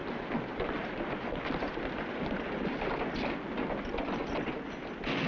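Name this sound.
steam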